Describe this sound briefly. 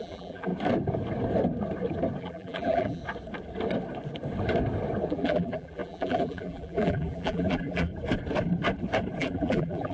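Underwater recording of barnacles being scraped off a ship's hull.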